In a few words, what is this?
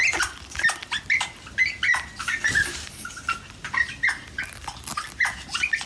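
parrot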